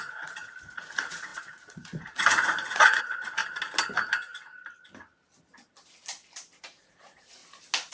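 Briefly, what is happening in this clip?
Dishes clinking and clattering as they are handled, over a steady high tone.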